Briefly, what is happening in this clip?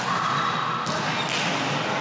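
Volleyball rally in a large gym hall: sharp, echoing smacks of the ball off players' arms and hands.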